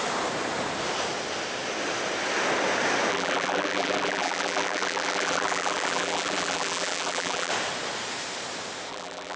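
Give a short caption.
Sea surf breaking on a beach.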